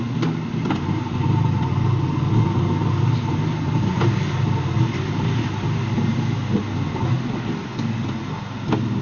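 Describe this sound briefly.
JCB 3DX Eco backhoe loader's diesel engine running steadily while its backhoe arm digs and dumps mud, with a faint steady whine and occasional light knocks.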